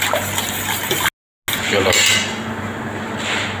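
A whisk swishing through liquid chocolate ganache in a large stainless steel pot, with light clinks of metal on metal; the sound breaks off abruptly a little over a second in.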